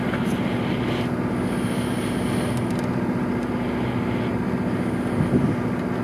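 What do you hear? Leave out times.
A boat engine running with a steady low drone, with wind noise on the microphone over it.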